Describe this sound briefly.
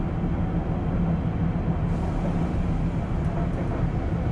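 Sotetsu 8000 series train's Hitachi GTO-VVVF inverter and traction motors whining under a steady rumble of wheels on rail, heard from inside the car.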